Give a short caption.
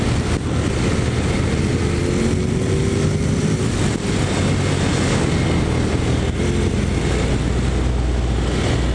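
Honda NC750X's parallel-twin engine running steadily on the road, its pitch climbing a few times as it accelerates, with wind noise over the microphone.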